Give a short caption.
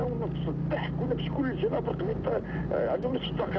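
Voices talking, at times almost singing, over the steady low hum of a car driving, heard from inside the cabin.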